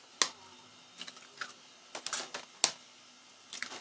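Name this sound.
egg cracking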